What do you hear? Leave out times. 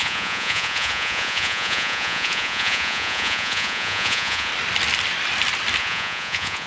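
HO scale model freight train rolling over Kato Unitrack and through a 90-degree diamond crossing: a dense, rain-like rattle of small metal wheels on the rails, with clicks as wheels cross the diamond.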